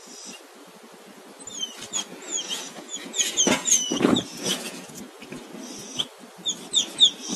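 A small songbird chirping in short, quick notes, starting about one and a half seconds in and going on to the end, with a few knocks and scrapes near the middle.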